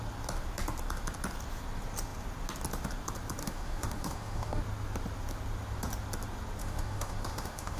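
Typing on a computer keyboard: irregular key clicks, several a second, as a login email and password are entered. A low steady hum runs underneath.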